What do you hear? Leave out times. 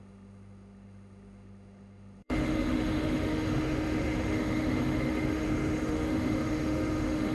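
Steady aircraft engine noise, first low.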